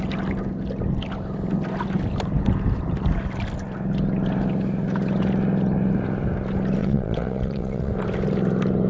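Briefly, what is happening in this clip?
Canoe paddling on calm water.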